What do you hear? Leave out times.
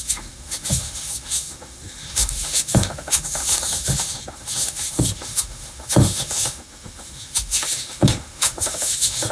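Crochet hook and thick yarn being worked into single crochet stitches: faint rubbing of the yarn pulling through the loops.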